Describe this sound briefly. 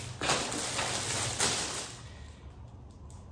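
A parcel being torn open and its packaging rustled by hand.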